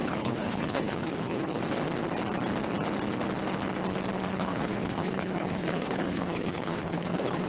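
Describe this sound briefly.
Loud, steady rush of wind across the camera microphone of a wingsuit BASE jumper in flight, with low humming tones under it that drift slowly in pitch.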